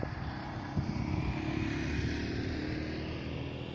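Light propeller aircraft's engine droning steadily, with a higher whine that shifts in pitch.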